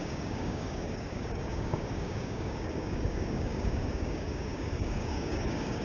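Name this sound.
ocean surf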